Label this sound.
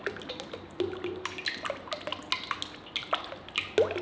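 pouring oil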